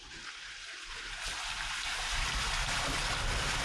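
Tyres of a Dacia Duster SUV rolling over a wet, muddy track: a hiss like rain or running water that swells over the first few seconds. A low rumble from the moving car comes in about two and a half seconds in.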